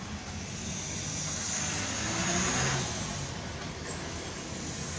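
Cuyi MK630 vinyl cutter's carriage motor whirring as the cutting head is jogged to line its laser pointer up on a registration mark, louder for about a second near the middle.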